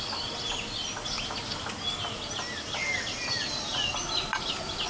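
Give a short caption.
Small birds chirp and twitter without pause.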